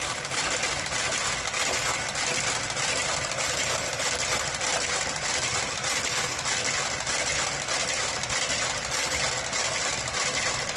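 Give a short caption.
Brother KG-93E garter carriage working its way across a knitting machine's needle bed.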